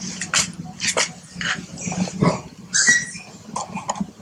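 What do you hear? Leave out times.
Macaques making faint, short sounds while grooming: a string of brief scratchy noises.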